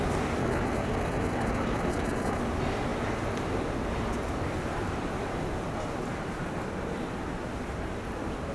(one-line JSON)
{"title": "Khimki Sheremetyevo airport, Russia - Sheremetyevo airport part 2", "date": "2018-09-15 14:45:00", "description": "Continuation of the recording.", "latitude": "55.96", "longitude": "37.41", "altitude": "190", "timezone": "Europe/Moscow"}